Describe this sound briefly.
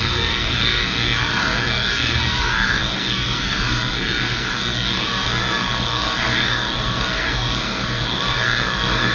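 Electric dog grooming clippers fitted with a #10 blade running steadily while being worked over a dog's coat, trimming the hair smooth.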